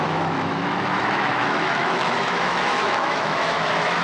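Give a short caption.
Engines of several LMP3 prototype race cars running at racing speed on the circuit, their pitch rising and falling over and over as the cars accelerate, shift and pass.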